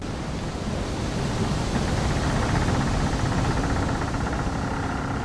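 A steady rushing, hiss-like noise that swells slightly over the first few seconds.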